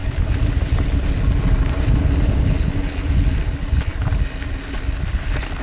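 Wind buffeting the microphone over the low rumble of mountain bike tyres rolling on a dirt trail, with scattered light clicks and rattles from the bike.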